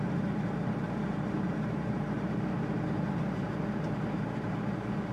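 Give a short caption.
Engine idling with a steady low hum that holds one pitch throughout, heard from inside a car's cabin.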